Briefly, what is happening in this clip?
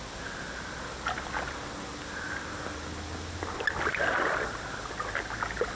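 Shallow water sloshing and splashing around hands as carp are released back into the lake.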